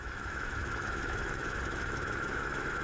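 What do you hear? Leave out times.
Helicopter in flight heard from out on its skid: a steady high turbine whine over a loud, heavy wind rumble buffeting the microphone.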